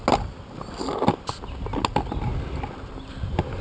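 A few sharp knocks and light scuffs of hard strikes on pavement over a faint outdoor background. The loudest knock comes about a third of a second in and a weaker one about a second later.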